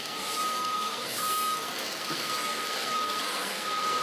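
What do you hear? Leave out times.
Warning beeper of a Mototok electric towbarless aircraft tug, sounding while the tug moves the aircraft: one steady high tone in long beeps with short gaps between them, over a steady hiss.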